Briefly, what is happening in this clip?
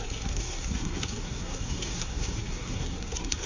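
Carraro 062 road bike's thin tyres rolling over a loose gravel and dirt track: a steady rumble of crunching stones, with scattered sharp clicks and rattles from the bike jolting over the rough surface.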